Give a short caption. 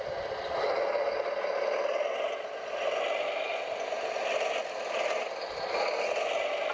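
Scale-model RC Volvo wheel loader working: a steady whine from its electric motors and hydraulic pump, shifting a little in pitch as the arms and drive are worked, with rattling and scraping over gravel and rock.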